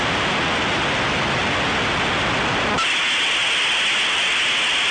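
Loud, harsh TV static hiss with no tone in it. About three seconds in it turns thinner and hissier as the low end drops away.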